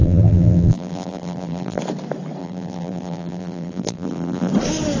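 Steady low hum of the boat's motor that cuts off abruptly about a second in, followed by quieter handling of a baitcasting rod and reel with a few light clicks.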